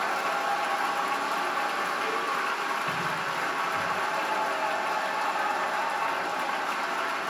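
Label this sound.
applause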